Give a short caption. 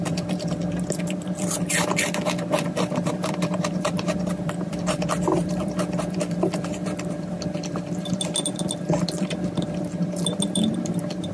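Cold buckwheat soba noodles being eaten with wooden chopsticks: small clicks and chewing.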